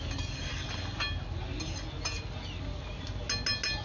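Metal spatula stirring rice and peas in water in an aluminium kadai, scraping and clinking against the pan, with a quick run of ringing taps on the metal near the end. A low steady rumble runs underneath.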